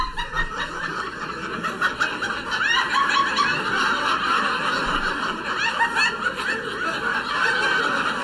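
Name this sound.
audience laughter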